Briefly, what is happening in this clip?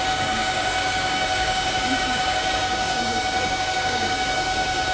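Air-cooled Desiwe K10 Pro Bitcoin ASIC miner running and hashing, its cooling fans at high speed: a loud, steady rush of air with a constant whine.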